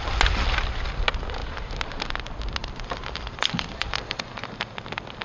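Small twig fire crackling, with scattered sharp snaps and pops; a few louder ones come close together about three and a half seconds in.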